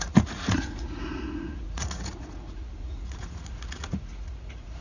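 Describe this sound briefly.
Hard plastic 3D-printed model being handled on a tabletop: irregular sharp clicks, taps and light knocks as it is gripped, turned over and set down.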